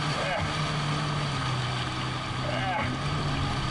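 Jet ski engine running steadily at low throttle, a constant low hum with the wash of water around the hull.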